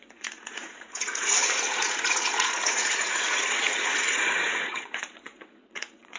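Dried black-eyed peas poured from their bag into an empty metal pot, a dense rattling shower of beans hitting the metal. It builds about half a second in, holds for about four seconds, then thins to a few scattered clicks as the last beans fall.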